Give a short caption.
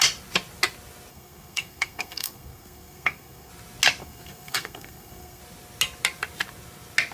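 Torque wrench and socket on the oil pump bolts of a 42RE transmission: a string of irregular sharp metallic clicks as each bolt is checked at 15 foot-pounds.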